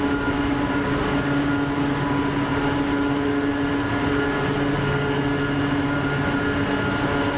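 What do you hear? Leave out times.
Industrial screw air compressors running.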